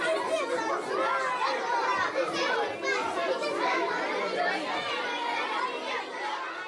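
A crowd of young children chattering and calling out all at once, many high voices overlapping, fading out over the last second or two.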